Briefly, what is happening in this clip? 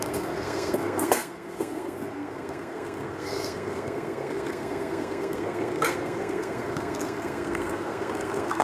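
Steady rushing background noise, with a few light clicks and clinks of fingers working rice and curry on a steel plate.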